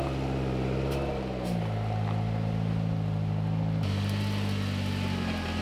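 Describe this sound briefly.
Rock-crawling trial buggy's engine running at low revs under load as it climbs over rock.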